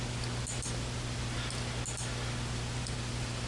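Computer mouse button clicking: sharp clicks, mostly in quick pairs, three pairs and a single, the last pair near the end, over a faint steady hum.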